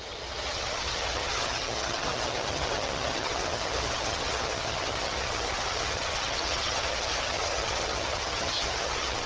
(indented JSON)
{
  "title": "Culliford Tree Barrows, Dorset, UK - wind in the trees",
  "date": "2015-10-01 15:00:00",
  "description": "Part of the Sounds of the Neolithic SDRLP project funded by The Heritage Lottery Fund and WDDC.",
  "latitude": "50.67",
  "longitude": "-2.43",
  "altitude": "138",
  "timezone": "Europe/London"
}